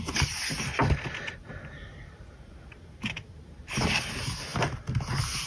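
Pages of a coloring book being turned and handled: faint paper rustling in two stretches, at the start and again from about three and a half seconds in, with a few sharp clicks.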